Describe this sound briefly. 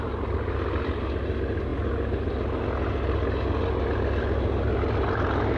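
Class 37 diesel locomotive's English Electric V12 engine working hard under load, growing steadily louder as it comes closer.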